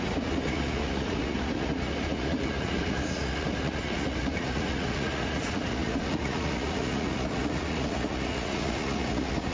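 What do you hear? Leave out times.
Electric commuter multiple-unit trains running past close by on the track, a steady loud rumble of wheels on rail.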